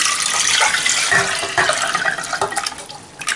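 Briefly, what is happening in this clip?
Prunes in mulled wine poured from a glass bowl into a stainless-steel saucepan.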